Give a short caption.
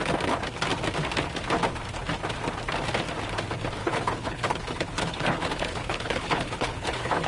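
Mild rain falling on a 2001 Pontiac Grand Prix, heard from inside the car: a steady wash of many small, sharp drop impacts on the car's body.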